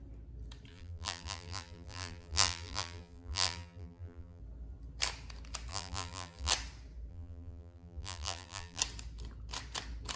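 Qiyi MS 3x3 magnetic speed cube being turned, its layers clicking in three quick bursts of turns with short pauses between, as it is scrambled for the next solve.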